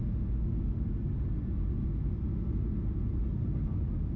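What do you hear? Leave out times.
Cabin noise of a Boeing 737-800 on final approach: a steady low rumble of the CFM56 engines and airflow, with faint steady whining tones above it.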